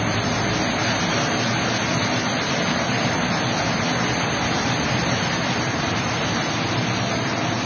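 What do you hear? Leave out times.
Heavy monsoon rain makes a steady hiss, with engines of vehicles driving through a flooded road.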